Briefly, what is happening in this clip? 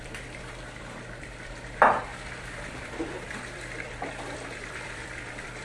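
Kitchen handling at the stove.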